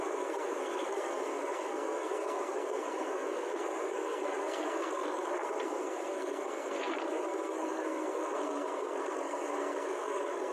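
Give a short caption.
Heavy diesel machinery engine running steadily with a rattle.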